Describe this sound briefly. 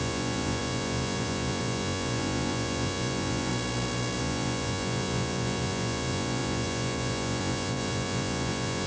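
Steady electrical mains hum and buzz with many overtones over a hiss: the noise of the recording and playback chain with no programme sound.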